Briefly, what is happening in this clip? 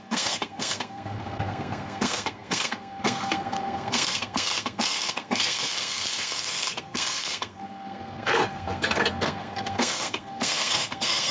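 Wire-feed (MIG) welding arc crackling on steel in many short bursts as tack welds are laid.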